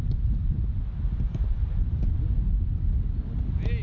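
Wind buffeting the microphone, a loud, steady low rumble, with a few faint sharp knocks of a football being kicked.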